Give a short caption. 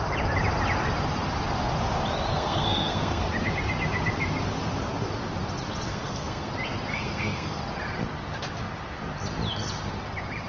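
Several wild birds chirping in short, scattered phrases, with a steady high-pitched insect drone and an even outdoor hiss underneath.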